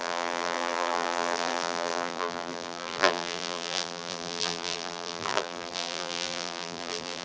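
A heavy whole jackfruit handled on a metal-topped table, with two sharp knocks, one about halfway through and a second a couple of seconds later, and a few lighter taps, over steady outdoor background noise.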